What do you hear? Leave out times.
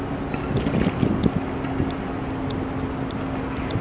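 Steady low engine hum from the icebreaker Shirase and its tugboats, under a constant rush of wind on the microphone.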